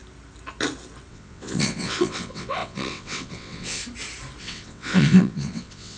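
Muffled laughing, heavy breathing and mumbled voice sounds from people with their mouths stuffed full of marshmallows, loudest about five seconds in.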